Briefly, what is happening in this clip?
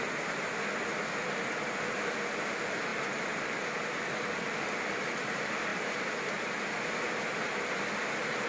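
Heavy rain pouring down steadily onto wet, flooded pavement: a dense, even downpour with no let-up.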